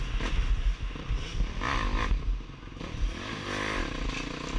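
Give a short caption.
Honda dirt bike engine revving hard, pitch rising and falling over and over as the rider accelerates, shifts and backs off, with low wind rumble on the helmet-mounted camera's microphone.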